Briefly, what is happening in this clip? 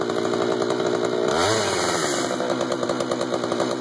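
Jonsered 2091 93 cc two-stroke chainsaw running in a mini mill, ripping lengthwise through a pine cant with a rip chain.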